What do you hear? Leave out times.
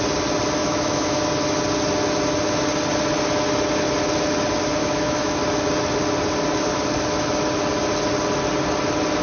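Engine running steadily with an even hum, under a hiss of gravel pouring off a conveyor chute into a barge's hold.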